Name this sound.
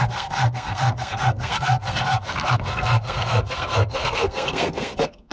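handsaw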